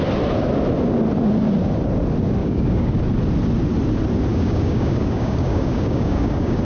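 Loud, steady rush of freefall wind buffeting a skydiver's action-camera microphone, with slow drifts in its pitch.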